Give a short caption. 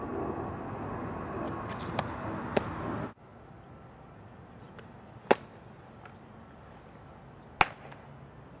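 Softball pitches smacking into a catcher's mitt.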